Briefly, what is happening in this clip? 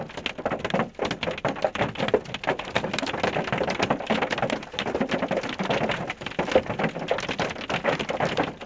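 Hail and rain pelting a car's roof and windows, heard from inside the cabin: a dense, unbroken clatter of hard hits.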